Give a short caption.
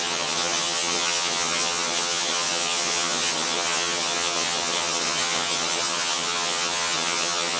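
Steady heavy rain falling on forest foliage, an even hiss of drops on leaves.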